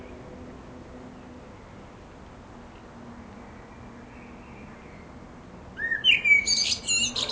Bird singing close in city garden
Bird singing recorded on the balcony close to the singing bird. Some city sounds in the background.
loud, summer, urban, close, bird, sing, city, dogs